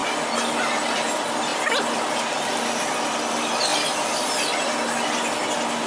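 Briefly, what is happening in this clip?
Steady big-box store room tone.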